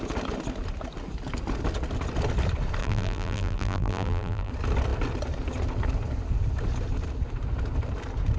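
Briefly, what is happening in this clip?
Mountain bike descending a rocky dirt trail: wind buffeting the microphone with a heavy rumble, while the tyres crunch over stones and the bike rattles and knocks over bumps.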